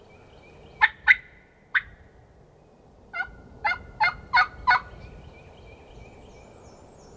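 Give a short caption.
Turkey hen yelps and clucks made on a hunter's turkey call, close and loud.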